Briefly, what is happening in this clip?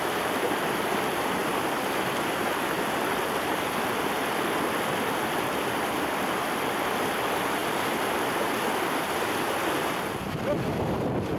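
A fast mountain stream rushing and splashing over rocks in white-water rapids, steady and loud.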